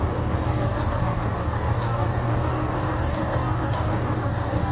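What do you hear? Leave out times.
Leyland Titan OPD2/1 bus's six-cylinder diesel engine running, heard from inside the saloon as the bus travels: a steady low rumble.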